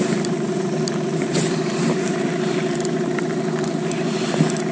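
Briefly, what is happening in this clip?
Boat motor running at a steady hum, with scattered light clicks and knocks over it.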